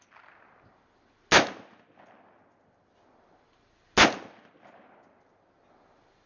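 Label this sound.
rifle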